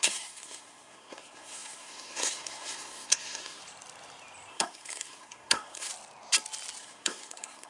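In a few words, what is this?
axe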